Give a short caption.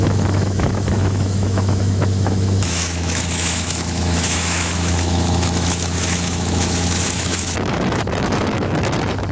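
Motors aboard a fishing boat running with a steady hum, with wind on the microphone. The pitch of the hum changes abruptly several times.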